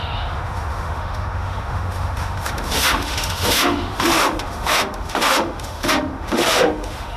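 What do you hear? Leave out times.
A hand rubbing and scraping against the side of a rusted metal Civil Defense drinking-water can.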